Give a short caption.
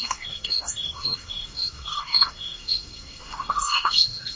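Young Royal Palm and Broad Breasted White turkeys calling.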